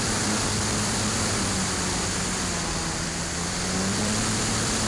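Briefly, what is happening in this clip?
Electric motor and propeller of an FMS Bf-109 RC warbird, heard from a camera on the model itself over a rush of wind.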